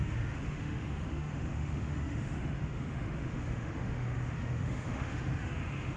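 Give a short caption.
City road traffic: a steady rumble of car engines and tyres, with a few cars passing closer and louder at times.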